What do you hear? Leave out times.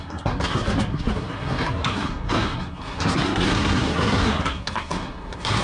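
Scrap metal being handled and loaded: irregular clanks, bangs and scraping in repeated bursts.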